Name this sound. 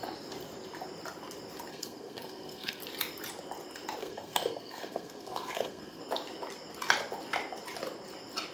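dog chewing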